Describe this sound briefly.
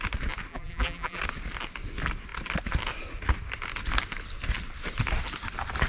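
Footsteps crunching on loose dirt and dry pine needles of a freshly roughed-in forest trail, a steady patter of small irregular crunches while walking.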